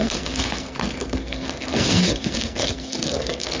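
Clear plastic wrapping crinkling as a stack of plastic-bagged, slabbed comic books is handled and lifted out of a cardboard box, with irregular crackles and sharp taps.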